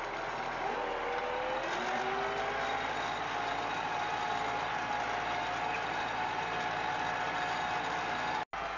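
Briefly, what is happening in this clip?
An MTZ-80 tractor's D-240 diesel engine, heard from inside the cab, running steadily under load while it pulls a three-bottom plough through sod, with a whine above the engine note.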